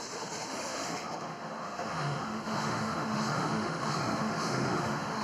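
Bajaj Discover 100's single-cylinder engine idling steadily, just started. Its new timing chain and tensioner are fitted, and it runs without the earlier engine noise. It gets a little louder about two and a half seconds in.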